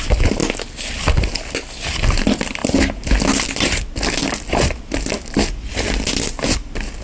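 Slime being squeezed and poked by hand, giving dense, irregular crackling and popping clicks.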